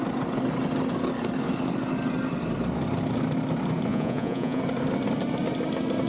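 Classic two-stroke scooters, Vespas and a Lambretta, riding past one after another with their engines running in a rapid pulsing, rattly note. One engine note rises slowly near the end.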